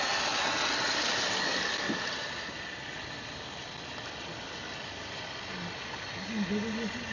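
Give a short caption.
16mm-scale live-steam model of a Single Fairlie locomotive, with an oscillating-cylinder steam engine, running with its coaches: a steady steam hiss.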